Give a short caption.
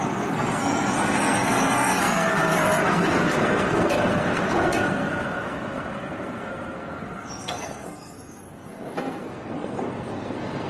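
Two garbage trucks drive past one after the other, each diesel engine swelling as the truck approaches and fading as it goes by. Brief high-pitched squeaks sound as each truck passes.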